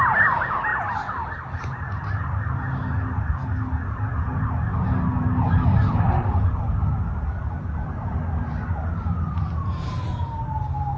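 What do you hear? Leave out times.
Sirens of a sheriff's patrol car and an ambulance, heard at a distance and getting closer: a fast yelp most of the time.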